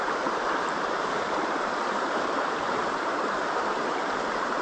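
River water rushing steadily over a shallow riffle, an even hiss that does not change.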